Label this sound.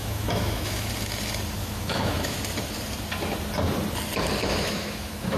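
arc welder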